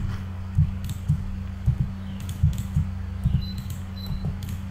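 Computer keyboard keys and mouse buttons clicking, a scattered series of about eight sharp clicks roughly every half second, over a steady low hum.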